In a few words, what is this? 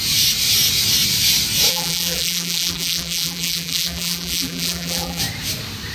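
insect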